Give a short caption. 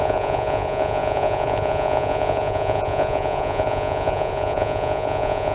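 Coffee machine's pump humming steadily as it brews coffee into a mug in two streams.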